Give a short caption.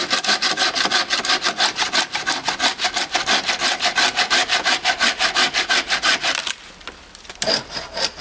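Wooden-framed bow saw cutting through dead tree branches with fast, even push-pull strokes. There are two long bouts of steady sawing, with a quieter, broken-up stretch of lighter cutting between them.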